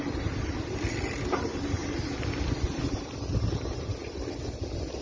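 Steady rumble of wind on the microphone and a bicycle's running noise as it rides along, with a light click about a second in.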